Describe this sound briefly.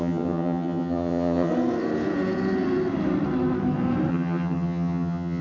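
Engines of several compact speedcars racing together, their pitches rising and falling as the drivers rev and back off.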